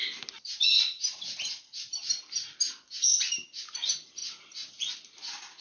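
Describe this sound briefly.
Canary nestlings peeping: short, high cheeps in irregular bursts throughout, mixed with rustling and small knocks as the chicks and their nest cup are handled.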